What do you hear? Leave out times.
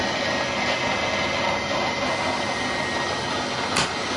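CNC milling machine running with flood coolant spraying while an indexable carbide countersink cuts holes in a plate.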